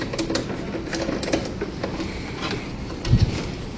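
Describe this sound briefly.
Scattered light clicks and knocks of hands handling metal gas fittings and hoses inside an open anesthesia machine.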